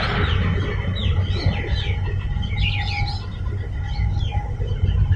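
Small birds chirping: a scatter of short, quick, falling chirps, over a steady low rumble.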